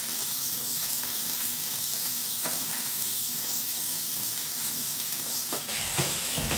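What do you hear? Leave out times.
Tap water running steadily into a bathroom sink during face washing.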